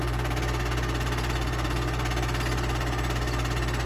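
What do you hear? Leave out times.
Steady mechanical whir and hum of a home-movie film projector running, with constant hiss and no change throughout.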